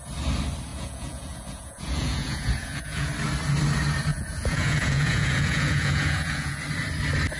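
Self-serve car wash vacuum running, a steady suction hiss over a low motor hum; the hiss grows louder and higher about halfway through.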